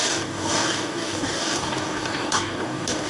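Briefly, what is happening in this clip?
Metal spoon stirring thick mango kheer in an aluminium pot, scraping and clinking against the sides and bottom at irregular moments, over a steady low hum.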